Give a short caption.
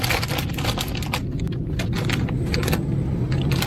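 Adhesive advertising sticker being peeled off a car door by hand: a dense, irregular crackling and ticking as the sticker pulls away from the paint, mixed with the crinkle of a plastic bag being handled.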